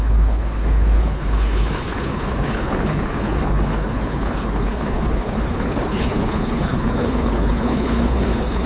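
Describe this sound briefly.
City street traffic.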